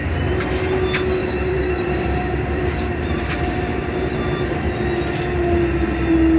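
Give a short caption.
Cabin of a Scania Lahti 402 city bus under way.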